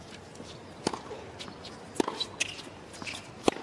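Tennis rally on a hard court: a racket strikes the ball three times with sharp pops, first the serve about a second in, then two returns, over a steady low crowd hush.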